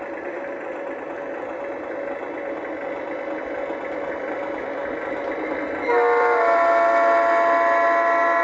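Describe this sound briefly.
Lionel Lion Chief Plus 2.0 Santa Fe Doodlebug model train's onboard sound system: the diesel engine's clankety-clank running sound as the train rolls along the track.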